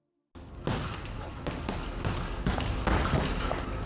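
Punches landing on a heavy bag: about eight sharp thuds at an uneven pace, the loudest about three seconds in, over a steady low background noise. The first half second is silent.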